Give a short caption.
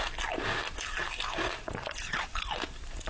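Frozen ice topped with passion fruit pulp being bitten and chewed: many crisp crunches in quick succession.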